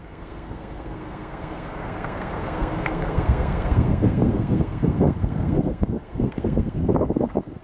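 Wind buffeting the microphone outdoors, a rushing noise that builds over the first few seconds and then turns into irregular low gusts and thumps.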